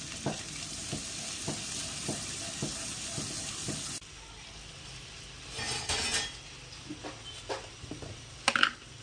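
Garlic butter with shrimp roe sizzling in a pan, with light regular scrapes of a utensil. The sizzle cuts off abruptly about halfway through, leaving a few clatters and clinks of utensils and cookware, the sharpest near the end.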